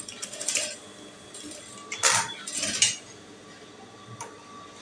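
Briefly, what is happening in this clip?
Short bursts of rustling and light clicks from stiff crinoline and fabric being handled at a sewing machine as a hem seam is finished.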